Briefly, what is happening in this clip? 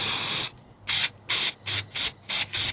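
Aerosol spray paint cans hissing.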